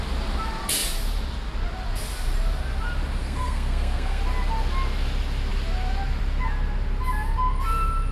Washington DC, E St NW, Flutist
USA, Virginia, Washington DC, Flutist, Coltrane, My favorite things, Door, Road traffic, Binaural